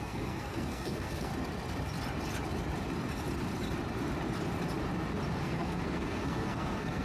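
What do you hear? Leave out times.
Passenger train's stainless-steel cars rolling past at close range: a steady rumble of wheels on rail with scattered sharp clicks.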